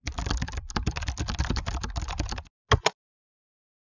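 Rapid typing on a computer keyboard: a fast, dense run of keystrokes for about two and a half seconds, then two separate clicks a moment later.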